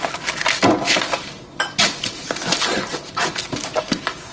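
Books and papers being gathered up and stacked by hand: a run of short knocks, thuds and rustles.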